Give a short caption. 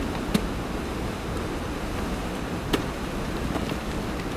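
Ice axe picks and crampon front points striking waterfall ice: a handful of sharp, separate strikes.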